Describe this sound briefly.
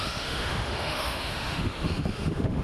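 Radio-controlled model cars driving on packed dirt and gravel: motor whine rising and falling in pitch over a steady rough noise.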